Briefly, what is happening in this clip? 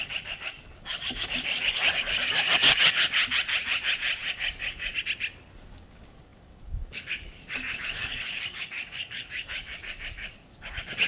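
Black-billed magpies chattering.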